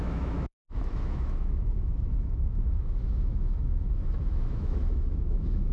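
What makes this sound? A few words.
car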